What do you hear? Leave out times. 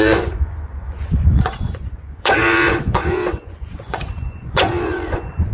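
Electric starter cranking a 20 hp Kohler Courage engine in short tries that give several brief high whines, the last falling in pitch. The engine does not start.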